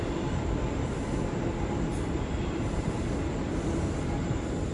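R179 subway train running along the track: a steady rumble of wheels and motors.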